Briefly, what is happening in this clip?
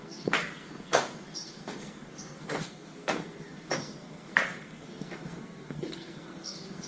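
Footsteps climbing a stairway and walking out onto a hard terrace floor.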